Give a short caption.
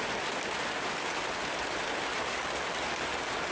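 Steady rain: a dense, even hiss of falling drops, with many small drop impacts on leaves and hard surfaces.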